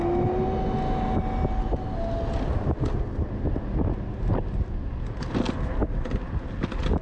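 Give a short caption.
Wind rushing over an action camera's microphone with tyre and road noise as an electric scooter rides along a road.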